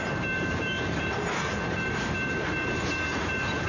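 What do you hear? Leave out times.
A freight train rolls through a grade crossing, its cars' wheels rumbling and clacking over the rails.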